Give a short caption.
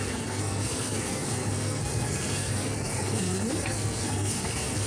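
Garlic, ginger and onion frying in butter with curry powder in a nonstick frying pan, stirred with a wooden spatula: a steady sizzle with a few sharp taps of the spatula on the pan.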